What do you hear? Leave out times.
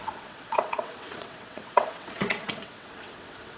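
Don Sphynx kitten's claws scratching and clicking on a sisal and plush cat tree as it climbs: a scatter of short scratches and a quick run of small clicks, with quiet stretches between.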